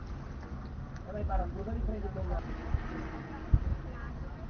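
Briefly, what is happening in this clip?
A few sharp clicks and knocks of handling over a steady low hum.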